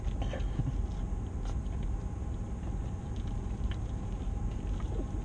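A man chewing a huge mouthful of cheeseburger, with faint wet mouth sounds and scattered small clicks, over a steady low hum.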